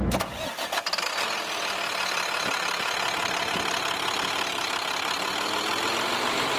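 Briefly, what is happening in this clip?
MaxxForce DT inline-six diesel engine of an International 4300 truck running steadily at idle with a deep rumble.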